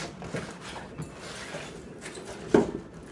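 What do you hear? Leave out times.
Empty cardboard 12-pack soda box being nosed and shoved across a wooden floor by a dog: rustling and scraping with a few sharp knocks.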